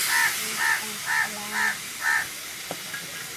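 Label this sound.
sizzling chicken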